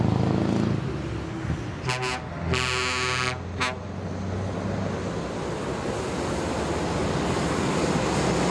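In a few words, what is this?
truck engine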